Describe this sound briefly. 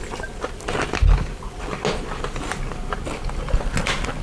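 Spoons and plates clinking at a meal: scattered light clicks and taps.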